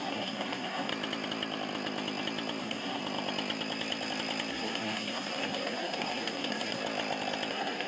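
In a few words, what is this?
chainsaw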